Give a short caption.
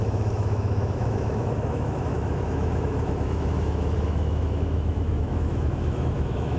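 GEA-class diesel-electric locomotive of the State Railway of Thailand running steadily as it hauls a passenger train slowly past.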